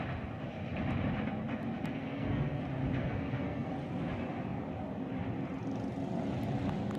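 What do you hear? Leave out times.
Freight train cars rolling away on the rails with a steady rumble of wheels on track.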